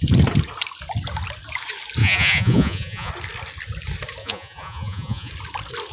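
Sea water sloshing and splashing against the side of a small fishing boat, in uneven surges, with one stronger splash about one and a half to two and a half seconds in.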